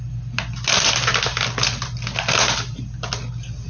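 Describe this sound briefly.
Close-up chewing of Oreo sandwich cookies.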